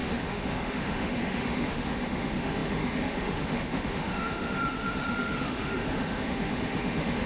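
Train running along the track: a steady, loud rush and rumble of wheels on rail and passing air. A faint, thin high squeal comes and goes through it, the longest about halfway through.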